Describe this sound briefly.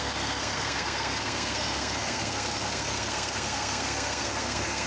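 Tractor-powered, belt-driven threshing machine running steadily under load as mustard stalks are fed in, with the tractor's engine droning underneath.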